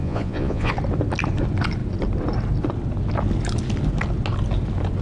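Close-miked chewing and biting of food, with scattered wet mouth clicks and smacks and two sharper clicks about a second and one and a half seconds in, over a faint low hum.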